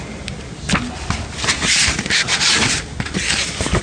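Pages of a hardcover picture book being turned: faint paper rustling with a couple of light taps in the first half and louder rustles in the second.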